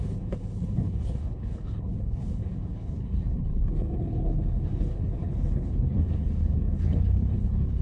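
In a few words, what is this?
car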